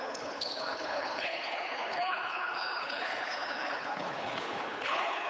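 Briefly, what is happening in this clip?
Futsal game play in a large echoing sports hall: many short squeaks of players' shoes on the court floor, the ball being kicked and bouncing, and players calling out.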